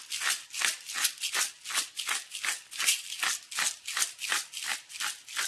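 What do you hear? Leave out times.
Seasoning shaken or ground from a hand-held spice container onto a raw steak.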